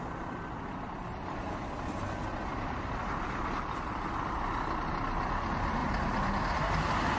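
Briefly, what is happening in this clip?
Motorcycle engine revving.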